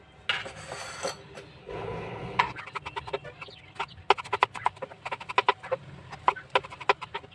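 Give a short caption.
Kitchen knife cutting tomatoes on a wooden cutting board.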